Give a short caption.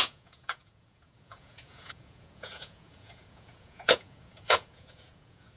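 Plastic cab parts of a WPL B-24 GAZ-66 RC model truck being snapped together by hand.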